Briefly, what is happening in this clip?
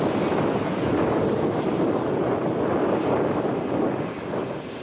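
Airbus A320's twin jet engines running at taxi power.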